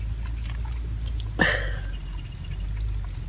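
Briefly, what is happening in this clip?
Rustling and a sharp click as hands handle and tie up a woven bamboo fish trap, over a low steady rumble.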